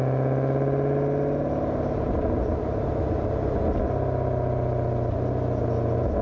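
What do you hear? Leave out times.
Maserati GranTurismo Sport's V8 engine and exhaust under way.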